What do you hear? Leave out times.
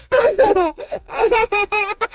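A small child laughing in quick runs of giggles.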